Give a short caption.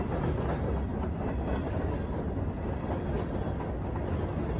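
Empty open-top hopper cars of a CSX freight train rolling past close by, their steel wheels running on the rails with a steady, loud noise.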